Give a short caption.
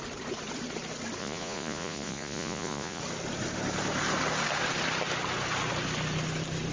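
Small stream splashing and trickling over rocks close by, steady throughout, with the low running of an off-road SUV's engine as it crawls down the rocky creek bed.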